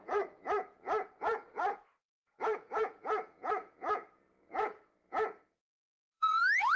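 A dog barking in quick runs, about a dozen barks with two short pauses between the runs. Near the end comes a brief rising whistle-like glide.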